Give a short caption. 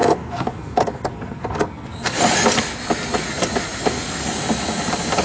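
A few clicks and knocks.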